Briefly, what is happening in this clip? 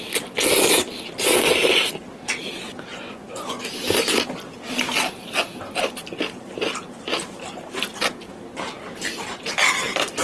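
Close-miked eating sounds: a person biting and chewing a meal of galbitang, beef short-rib soup with glass noodles and rice cake. There is a string of short wet smacks and clicks.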